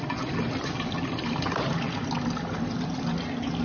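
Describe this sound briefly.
Melted beeswax pouring and trickling from a bucket and from a tap into a strainer and tub, over a steady low hum. A few knocks.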